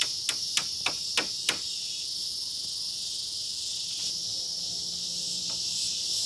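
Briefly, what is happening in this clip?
A steady high-pitched chorus of insects.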